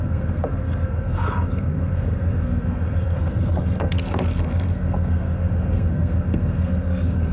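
A steady low engine hum, with a few short knocks: one about half a second in, a cluster a little past the middle, and one later.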